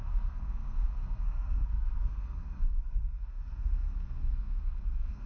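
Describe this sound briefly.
Exhaust of a 2015 Jeep Grand Cherokee EcoDiesel's 3.0-litre V6 turbo-diesel, stage 2 tuned with the DPF and EGR deleted, running steadily while the vehicle drives on the road, mixed with a heavy wind rumble on the microphone.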